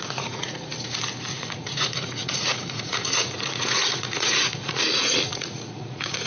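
Thin brown paper bag being torn and crinkled by hand: a run of small rips and paper crackles, loudest in the middle stretch.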